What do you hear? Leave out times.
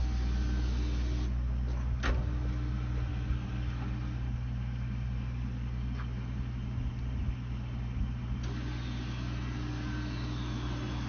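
Automatic electric bollard rising out of the ground under its own motor, over a steady low engine hum.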